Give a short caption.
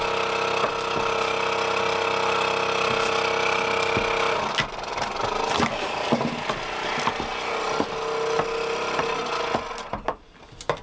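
Hantop portable goat milking machine's electric vacuum pump running with a steady hum while it milks.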